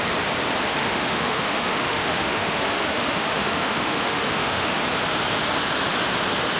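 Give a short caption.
Barron Falls in flood: a torrent of floodwater pouring over rocks and crashing into spray, a loud, steady rushing.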